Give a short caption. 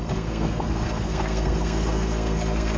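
Komatsu mini excavator's diesel engine running steadily.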